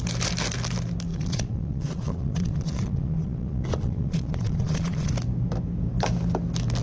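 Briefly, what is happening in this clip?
Clear plastic cups, domed lids and small items being handled on a table: scattered clicks, taps and crinkly rustling.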